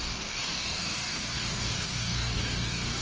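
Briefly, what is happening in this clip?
Cordless drill running continuously as its bit bores into the metal wall of a gun safe.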